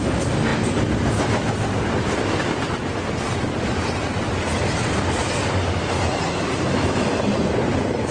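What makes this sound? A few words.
freight train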